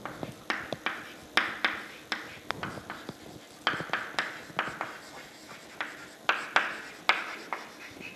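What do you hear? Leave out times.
Chalk writing on a chalkboard: quick, irregular taps and short scratchy strokes, coming in clusters with brief pauses between them.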